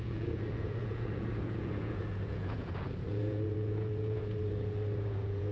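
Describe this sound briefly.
Arctic Cat snowmobile engine running under way along a packed snow trail.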